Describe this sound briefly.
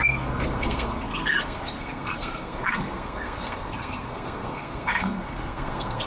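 Small cage birds in an aviary chirping and calling: short, separate chirps at irregular intervals, a few of them sharp and loud.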